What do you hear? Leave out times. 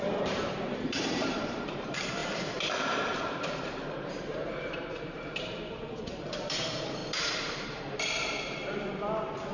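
Murmur of voices echoing in a large sports hall.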